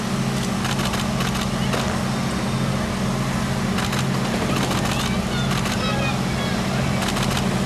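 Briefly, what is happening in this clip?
A steady low mechanical hum with scattered voices over it.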